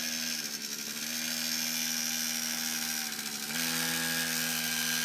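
Small single-cylinder engine of a children's mini dirt bike running at steady revs, dipping briefly about a second in and again about three and a half seconds in as the throttle eases, then picking back up.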